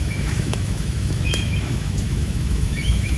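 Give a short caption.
Small open wood fire crackling with scattered sharp pops.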